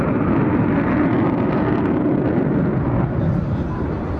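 Avro Vulcan XH558's four Rolls-Royce Olympus turbojets running in a flying display, a loud, steady jet roar from the aircraft overhead, easing off a little near the end as it draws away.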